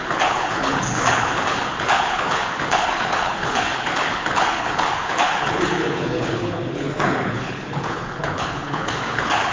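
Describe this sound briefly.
Table tennis practice rally: a celluloid-type ball struck back and forth, a quick, steady run of hollow clicks from the bats and the table, with ball strikes from other tables mixed in.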